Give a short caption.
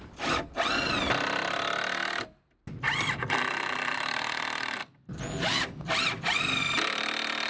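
Cordless drill driving screws into wooden 2x4 rails. The motor runs in several spurts, its whine rising and falling, with sharp knocks between the runs.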